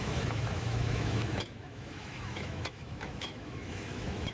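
Chicken and vegetables sizzling in a hot wok while a metal spatula stir-fries them, with several sharp clinks of the spatula striking the wok. The sizzle is loud at first and drops away abruptly about one and a half seconds in.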